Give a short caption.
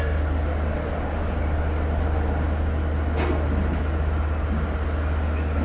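A steady low hum throughout.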